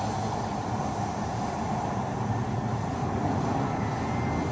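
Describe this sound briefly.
Kawasaki C151 metro train running through an underground tunnel, heard from inside the carriage.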